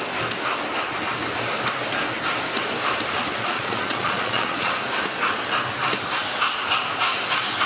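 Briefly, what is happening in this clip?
Model railway train running along the layout track: a steady rattling of small wheels on the rails with quick, rapid clicking.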